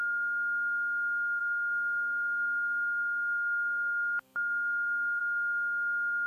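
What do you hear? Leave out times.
Steady, high, single-pitch test tone sounding with television colour bars.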